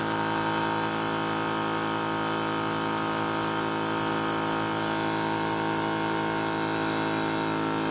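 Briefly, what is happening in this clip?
Water-cooled Yong Heng high-pressure electric PCP air compressor running steadily while filling an airgun: a constant mechanical hum.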